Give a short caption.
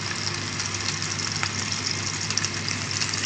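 Salmon steak sizzling in hot oil in a nonstick frying pan: a steady crackling hiss with fine spits, over a low steady hum.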